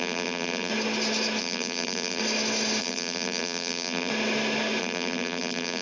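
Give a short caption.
Electric circular saw running steadily, with repeated spells of high scraping as a thin steel umbrella-rib wire is held against the spinning wood-cutting blade to grind it to a fine point.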